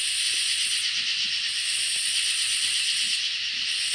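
Insect chorus: a dense, steady high buzzing with a shriller layer above it that swells and drops out in stretches of about a second and a half, over a few faint scattered ticks.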